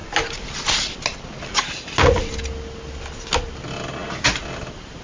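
Sheets of coloured card being handled: a soft swish of card sliding over card and a few sharp taps as sheets are laid down. The loudest tap comes about two seconds in, followed by a short ringing hum.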